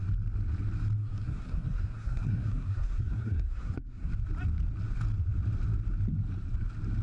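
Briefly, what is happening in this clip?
Water rushing and splashing along the hull of a six-person outrigger canoe under way, with a heavy low rumble from wind and water on the hull-mounted microphone and scattered short splashes from the paddle strokes.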